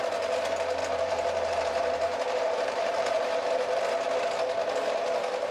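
Benchtop jaw crusher with ceramic jaws running, crushing a piece of graphite ore: a loud, steady motor hum over a dense grinding rattle. It cuts off suddenly near the end as the crusher is shut down.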